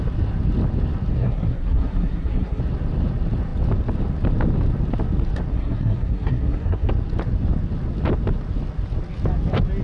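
Strong wind rumble on a bicycle-mounted camera's microphone at racing speed, with road noise and scattered sharp clicks and knocks from the bike.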